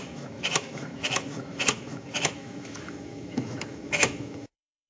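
Accelerator cable and throttle linkage of a Kia Opirus clicking sharply as the gas pedal is pressed and released over and over, about two clicks a second with some in quick pairs. The clicking cuts off shortly before the end.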